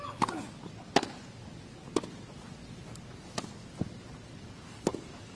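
Grass-court tennis: a serve is struck and a rally follows, with sharp racket-on-ball hits roughly every second and a softer knock between two of them.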